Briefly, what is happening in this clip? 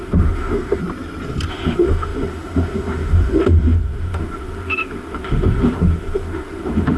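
Small boat drifting at sea: irregular low thumps and knocks of the hull rocking and water slapping against it, over a faint steady high tone.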